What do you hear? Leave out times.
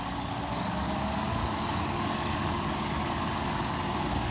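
Diesel engine of a Lindner transporter running under load to drive the slurry tank's lobe pump, with the steady rushing hiss of the slurry jet cannon spraying. The engine pitch drifts up and down slightly.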